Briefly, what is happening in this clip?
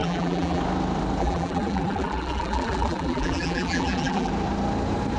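Motors running without a break, their pitch slowly rising and falling, with repeated short high-pitched squeals over them.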